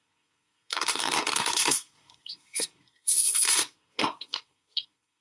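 A deck of tarot or oracle cards being shuffled by hand: a long rapid crackle of flicking cards starting about half a second in, then several shorter bursts and a few sharp clicks as the cards are worked together.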